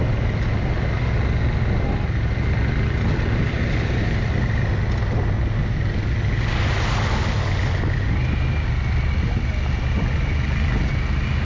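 Off-road vehicle engine running steadily under way on a dirt trail, heard from on board, with a low drone and a steady high whine. A brief hiss about six and a half seconds in.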